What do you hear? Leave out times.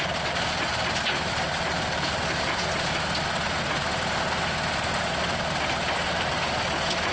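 Engine-driven soil screening machine running steadily, with a constant engine drone and a few faint scattered clicks.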